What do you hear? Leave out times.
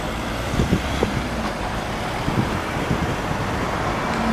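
Double-decker bus approaching and driving past.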